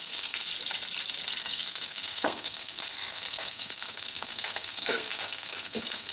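Ghee sizzling as it melts in a hot kadai: a steady hiss with fine crackling and a few louder pops.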